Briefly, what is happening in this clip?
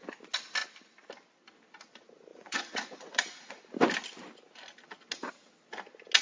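Steel frame tubes and plastic fittings of a children's trike clicking, knocking and rattling as they are fitted together by hand: an irregular string of sharp clacks.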